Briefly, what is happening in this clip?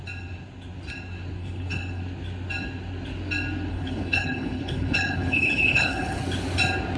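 Commuter train approaching and passing along the platform.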